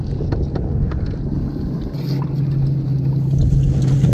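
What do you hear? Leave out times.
Bass boat outboard engine running steadily at low speed.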